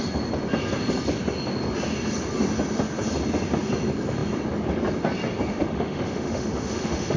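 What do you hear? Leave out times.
Freight cars of a long train rolling past steadily, a continuous rumble of steel wheels on rail.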